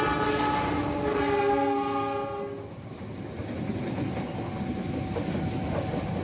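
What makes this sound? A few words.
train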